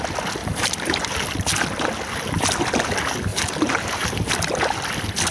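Motorboat underway at speed: a steady rush of engine and water along the hull, with wind buffeting the microphone.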